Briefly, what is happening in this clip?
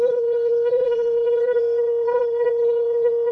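American Signal T-128 electromechanical rotating warning siren sounding a steady tone during its scheduled monthly test. It holds one pitch throughout, swelling and dipping slightly in loudness as the rotating horn turns.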